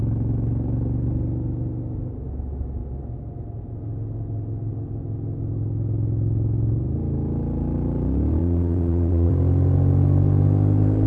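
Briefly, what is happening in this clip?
Honda X-ADV 750's parallel-twin engine and exhaust while riding, rising and falling in pitch with the throttle and stepping up and down several times.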